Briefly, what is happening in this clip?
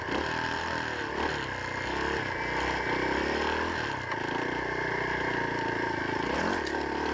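Off-road vehicle's engine running on a rough dirt trail.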